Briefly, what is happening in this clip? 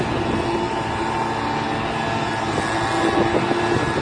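Car engines idling steadily while cars wait at a drag strip starting line.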